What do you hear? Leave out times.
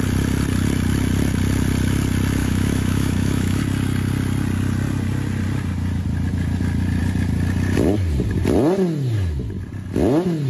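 Kawasaki GTR1400's inline-four engine idling through a BlackWidow slip-on silencer with its baffle removed.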